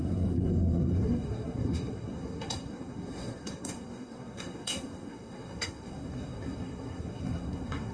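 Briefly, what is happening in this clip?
Eating sounds at a meal table: light clicks of cutlery and dishes scattered throughout.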